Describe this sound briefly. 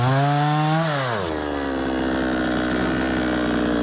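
Two-stroke chainsaw cutting through a tree, its engine pitch rising and falling again and again as the chain bites into the wood.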